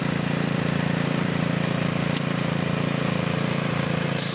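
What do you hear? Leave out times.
Small gasoline engine of a recreational gold dredge running steadily, driving its pump and breathing-air compressor.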